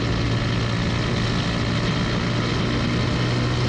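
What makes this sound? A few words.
kart engine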